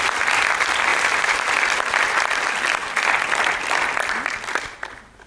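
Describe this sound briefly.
Theatre audience applauding.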